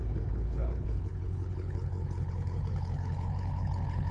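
Two Dodge Charger Scat Packs' 6.4-litre 392 HEMI V8s idling together, one through a full MBRP catback, the other through a mid-muffler delete with its resonators kept. A steady, deep idle; the very lowest drone drops away about a second in.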